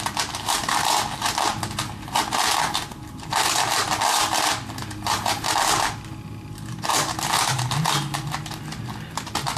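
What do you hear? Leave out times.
A Dayan MF8 4x4x4 speed cube with a ball core being turned fast by hand during a solve: rapid runs of clicking plastic layer turns, broken by brief pauses.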